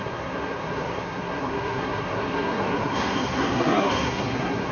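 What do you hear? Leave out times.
MCI J4500 diesel motor coach drawing up and stopping, its engine getting louder as it nears.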